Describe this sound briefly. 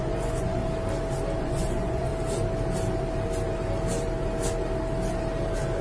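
Hands squeezing and pressing sticky sabudana vada mixture (soaked sago pearls and mashed potato) into rolls in a steel bowl: many short, soft squishing and rubbing scuffs at irregular intervals, over a steady faint hum.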